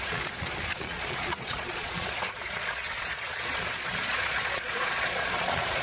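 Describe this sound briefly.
Whole red snapper frying in hot oil in a steel pan.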